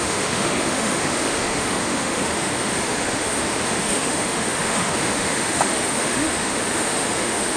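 A wide river rushing steadily over shallow rapids and rocks, an even, continuous water noise. A single brief click sounds about three-quarters of the way in.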